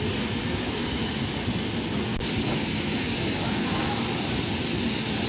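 Steady running rumble of the Bihar Sampark Kranti Express passenger train, its wheels rolling on the rails, heard from inside the coach as it moves through a station. A single sharp click comes about two and a half seconds in.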